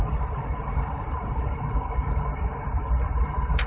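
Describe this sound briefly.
Low, steady rumble of a car's engine and tyres heard from inside the cabin while driving slowly.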